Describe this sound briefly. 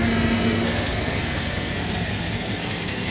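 Colas Rail class 56 diesel locomotives on a Rail Head Treatment Train passing at close range.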